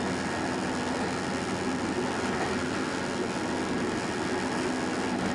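Diesel railcar running along the line, heard from inside the car: a steady engine drone mixed with the rumble of wheels on rail.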